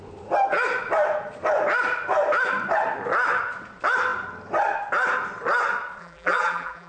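A dog barking repeatedly, about ten barks less than a second apart.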